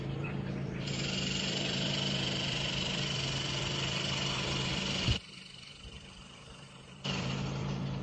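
A steady low mechanical hum, like an idling motor, with a fainter high hiss over it. It stops abruptly with a click about five and a half seconds in and starts again about two seconds later.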